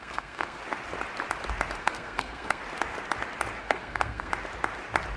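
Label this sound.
applause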